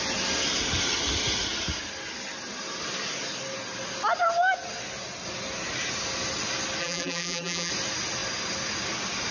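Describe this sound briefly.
Bradley Advocate sink-integrated hand dryer blowing a steady rush of air.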